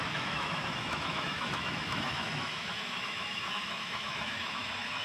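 HO scale model train rolling along the track, heard from a camera riding on the train: a steady rumble with a hiss over it.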